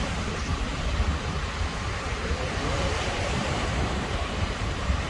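Gentle surf washing onto a sandy beach, a steady wash of noise, with wind buffeting the microphone in a low, uneven rumble.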